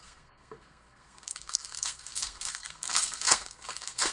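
Foil wrapper of a hockey card pack crinkling and tearing as it is opened by hand, a run of crackling rustles starting about one and a half seconds in and loudest toward the end.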